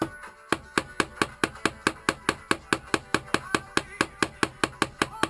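A small hammer striking a steel wire pin held in pliers against a bench vise's anvil, peening the wire's end over into a rivet head. Quick, even blows, about four a second, with a short pause just after the start.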